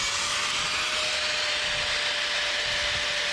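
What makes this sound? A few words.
angle grinder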